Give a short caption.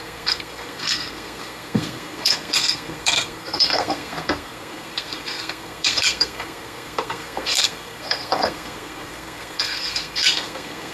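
Socket wrench being worked to tighten a nut onto a faucet valve body under a porcelain sink: a series of sharp, irregularly spaced metallic clicks and clinks.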